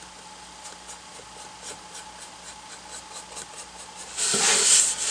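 Bristle brush strokes scrubbing paint onto a painted board, faint short strokes about four a second. About four seconds in comes a louder scraping rustle for about a second as the board is turned around, then it fades.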